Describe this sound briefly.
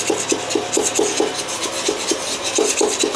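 A wooden dowel ramming a silicon carbide sand mix down into a small plastic mold.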